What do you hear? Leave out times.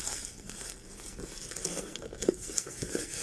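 Plastic bubble wrap being handled and crinkled as a boxed ring-light kit is unwrapped.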